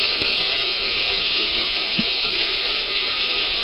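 Shortwave receiver static from a Perseus software-defined receiver in AM mode, fed by a Bonito Boni-Whip active antenna: a steady hiss with no station audible.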